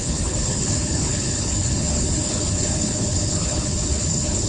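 Twin electric ducted fans on a converted RC glider running steadily at about half throttle, a loud, even whine; the thrust is quite strong even at that setting. The sound dips briefly near the end.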